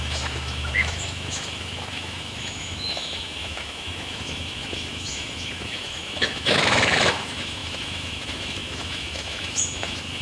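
A Pura Raza Española stallion walking under saddle on sand, his hoof steps faint; about six and a half seconds in he gives one short, loud snort.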